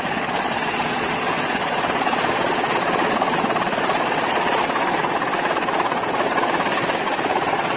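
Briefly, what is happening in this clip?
Rotor and turbine noise of an MH-60 helicopter, a loud steady roar as it comes in and hovers low over a carrier's flight deck.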